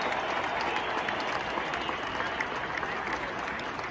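Large stadium crowd applauding: a dense wash of many hands clapping, easing off slightly toward the end.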